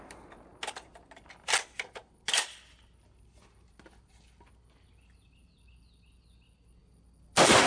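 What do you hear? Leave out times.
PTR-91 rifle (an HK91-pattern roller-delayed 7.62×51 battle rifle) fired during its break-in. A few light metallic clacks of the action being handled come first.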